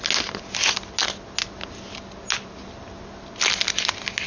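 Thin clear plastic bags crinkling as they are handled and opened, in scattered short crackles and clicks.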